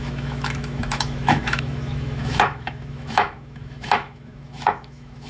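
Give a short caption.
Snap-lock food container and lid clattering against a wooden cutting board.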